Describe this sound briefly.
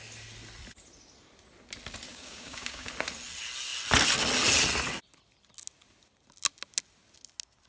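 Santa Cruz Nomad mountain bike riding past several times on a dirt trail: tyre noise on dirt and gravel swells as it nears and fades as it goes.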